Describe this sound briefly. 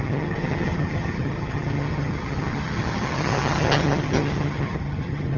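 Steady low rumble of a turntable slowly turning a KiHa 121 series diesel railcar.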